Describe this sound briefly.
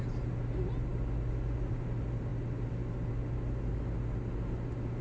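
Steady in-cabin road and engine drone of a car cruising at motorway speed, a constant low hum over tyre rumble.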